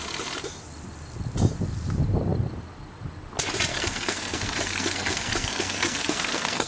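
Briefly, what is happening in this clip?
Compressed-air-foam backpack unit discharging pepper-spray foam from its nozzle: a crackling, spitting hiss in two bursts.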